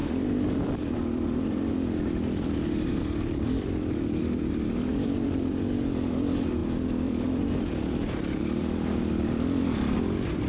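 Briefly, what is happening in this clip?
Husqvarna dirt bike engine running steadily under load, heard from on the bike, its pitch rising and falling continually as the throttle is worked climbing a rocky trail.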